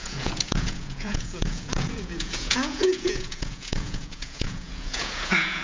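Loud, jumbled thumps and knocks over a rumbling din, as of a scuffle with the camera being knocked about. A short vocal cry comes about two and a half seconds in.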